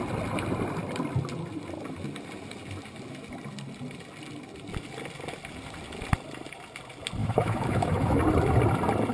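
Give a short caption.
Scuba diver's exhaled breath bubbling out of the regulator, heard underwater.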